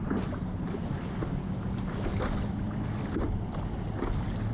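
Wind buffeting the microphone over choppy water, with small waves splashing and slapping irregularly against a stand-up paddleboard. A steady low hum runs underneath.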